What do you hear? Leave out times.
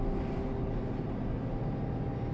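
Inside a MAN Lion's City city bus under way: steady running noise from the engine and driveline, with a steady whine from the 4-speed Voith automatic gearbox, a gearbox noise the owner calls strange.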